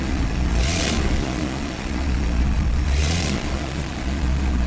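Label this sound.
car engine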